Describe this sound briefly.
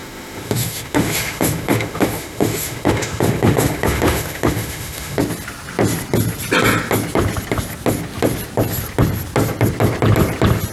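Chalk writing on a blackboard: a faint, irregular run of short taps and scratches as letters are stroked out, pausing briefly a couple of times.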